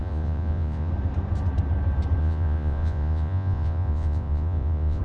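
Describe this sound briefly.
Diesel-electric freight locomotives running.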